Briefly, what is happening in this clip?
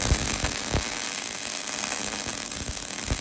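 Millermatic 185 MIG welder arc crackling and hissing as it lays a heavy bead on a cast-iron Dana 60 axle housing.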